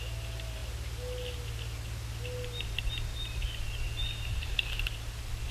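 Wild songbirds calling around the feeders: short high chips and a few thin whistles, with three faint lower notes early on. Under them runs a steady low hum.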